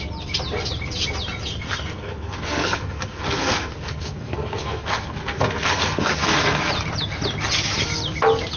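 Small birds chirping repeatedly in short, high, falling notes, mixed with intermittent rubbing and scuffing as a rubber windshield molding is pressed by hand onto a metal frame.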